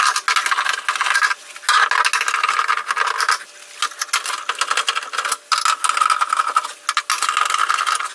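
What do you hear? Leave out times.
Hand screwdriver backing screws out of the plastic bottom case of a Casio CTK-541 keyboard.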